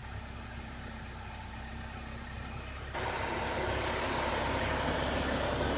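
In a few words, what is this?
4x4 engine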